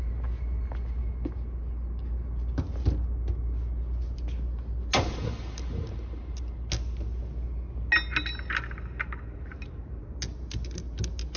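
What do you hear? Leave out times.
Steel sockets and a ratchet being handled and fitted onto a ceiling fan motor's nut: scattered metallic clinks and clicks over a low, steady hum.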